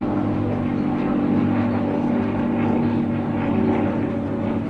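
Supermarine Spitfire's V12 piston engine droning steadily as the fighter flies past overhead; the drone cuts in abruptly right at the start.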